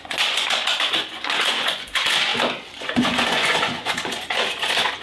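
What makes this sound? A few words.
plastic bag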